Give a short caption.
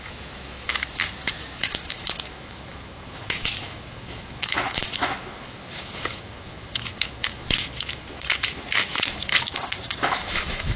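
Crows picking at in-shell peanuts on a concrete ledge: irregular sharp clicks and taps of beak and peanut shells against the stone, some in quick clusters.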